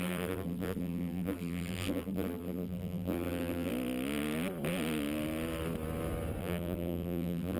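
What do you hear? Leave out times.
Yamaha YZ250F's 250cc four-stroke single-cylinder engine revving hard as the dirt bike is ridden. The pitch rises and drops over and over as the throttle is opened and closed.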